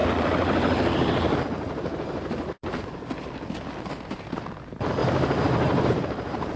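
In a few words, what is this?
helicopter, machine gun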